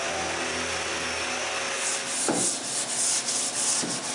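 Electric sander running steadily on the dried first coat of finish on the wooden rack. About one and a half seconds in it gives way to quick back-and-forth rubbing strokes of hand sanding on the wood.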